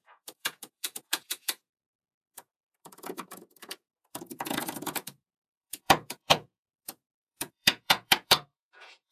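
Small magnetic balls clicking sharply as strips of them are snapped into place on a slab, first in a quick run of clicks, then a few seconds of dense rattling as the balls clatter together. After that come more loud single clicks.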